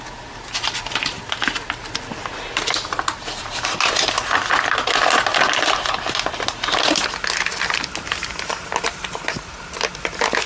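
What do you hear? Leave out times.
Foil-laminate retort pouch of curried chicken fried rice being torn open, handled and squeezed out.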